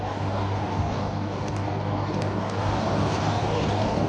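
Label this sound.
gas engine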